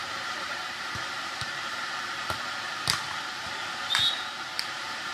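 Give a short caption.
Beach volleyball rally: a string of short dull smacks as the ball is struck by players' hands and forearms.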